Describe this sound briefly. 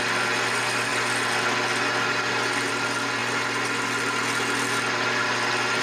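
A few light handling knocks.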